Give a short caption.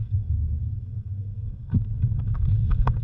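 Vehicle driving slowly over a rough dirt road: a steady low engine and road rumble with frequent knocks and rattles as it jolts over bumps, heard from inside the cabin.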